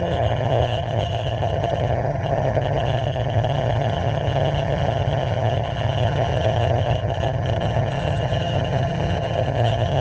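Blade 350 QX quadcopter's four brushless motors and propellers humming steadily in flight, recorded close up by its own onboard camera, with a constant high whine above the low hum.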